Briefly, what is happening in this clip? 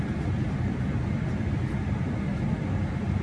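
Steady rushing cabin noise of a Boeing 777-300ER heard from a window seat near the wing: engine hum and airflow.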